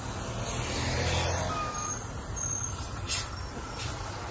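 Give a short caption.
Minibus engine running at road speed, with wind and road noise rushing in through the open window.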